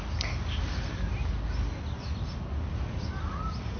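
Wind rumbling on the phone's microphone, with a few faint high bird chirps and a single click about half a second in.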